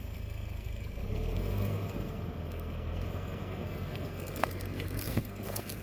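A crawler dozer's diesel engine running steadily as a low drone. A few sharp snaps and crunches come near the end, the sound of footsteps in dry brush.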